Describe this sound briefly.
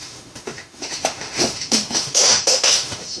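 Tripod box and its packaging being opened and handled.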